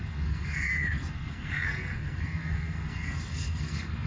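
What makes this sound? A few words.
bird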